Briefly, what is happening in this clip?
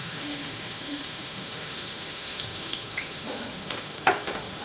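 Hot oil sizzling steadily around egg-coated chicken kebabs in a pan, with small crackles as beaten egg is trickled from the fingers into the oil to form a lacy egg net.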